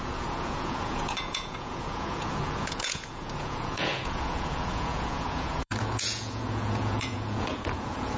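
A handful of sharp clicks and light glass taps spread through, as glass-jar candles are lit with a long lighter and set down on hard counter and table surfaces.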